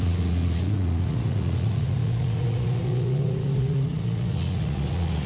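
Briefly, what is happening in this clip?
Heavy truck engines running under load on a steep hairpin climb, a loud low drone.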